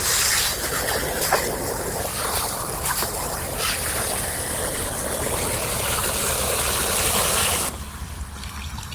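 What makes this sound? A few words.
garden hose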